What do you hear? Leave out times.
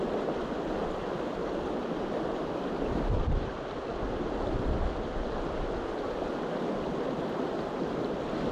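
River rapids rushing steadily, a constant wash of water noise.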